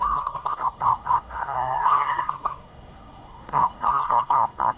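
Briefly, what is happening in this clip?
Zebra dove (perkutut) cooing: several runs of quick, clipped notes with short pauses between.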